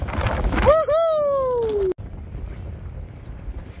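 A sea wave crashing against a concrete breakwater with strong wind buffeting the microphone. A long drawn-out cry follows, sliding down in pitch, and is cut off suddenly about two seconds in, leaving steady wind noise.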